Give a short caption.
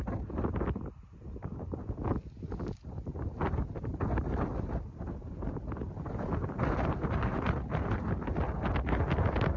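Wind buffeting the microphone in gusts: a loud, rough rush with no steady tone, easing briefly a few times.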